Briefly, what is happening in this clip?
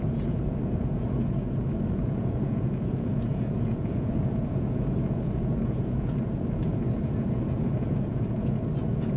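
Steady cabin noise of an Airbus A330-300 at cruise, the low rumble of its engines and rushing airflow heard from a window seat inside the cabin. A few faint ticks come through the rumble.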